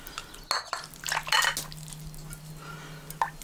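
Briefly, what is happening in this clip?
Kitchen clatter: a metal ladle and dishes knocking against a cast-iron cauldron of stew, with liquid dripping.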